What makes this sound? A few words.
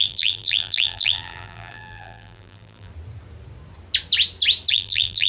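prinia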